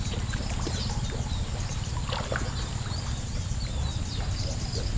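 Rustling of a gill net and grass as climbing perch are picked out of it by hand, over a steady low rumble, with small birds chirping throughout.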